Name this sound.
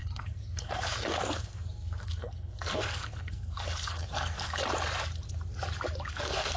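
fish splashing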